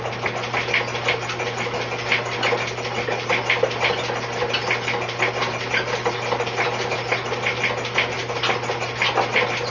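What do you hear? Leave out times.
Homemade pad dye machine running.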